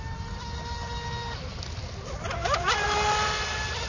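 Electric RC mono hull boat's motor whining as it runs at speed. About two and a half seconds in, the pitch dips and sweeps with throttle and steering changes, then it settles into a steady, louder whine as the boat planes past throwing spray.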